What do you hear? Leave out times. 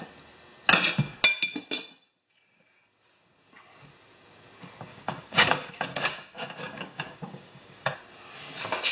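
Steel tire irons clinking, knocking and scraping against a steel yard-tractor wheel rim as the tire bead is pried onto it, in a run of sharp metal clanks.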